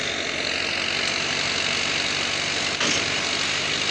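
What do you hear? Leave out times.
Massey Ferguson 385 tractor's diesel engine running hard under load as it tries to pull a trolley of wrapped alfalfa bales that is stuck.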